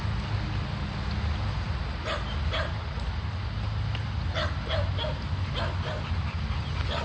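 A dog giving a series of short yips and whines, several brief calls spread through the stretch, over a steady low rumble.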